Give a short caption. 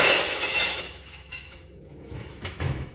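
Ice cubes clattering as they are scooped out of a refrigerator's ice bin.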